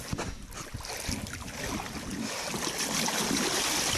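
A king salmon thrashing and splashing in shallow river water, with irregular sloshing and slaps that grow louder near the end.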